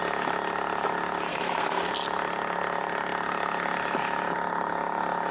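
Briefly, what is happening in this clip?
Small boat engine running steadily at a constant speed, an even hum that does not change.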